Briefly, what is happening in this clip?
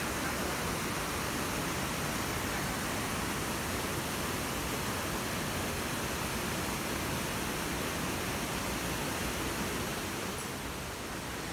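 Mountain stream in heavy flow, swollen by days of rain, rushing over boulders and small falls.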